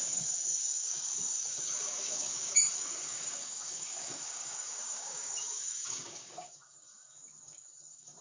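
Water running from a bathtub tap, a steady hiss that cuts off about five and a half seconds in as the tap is shut. A single sharp knock about two and a half seconds in.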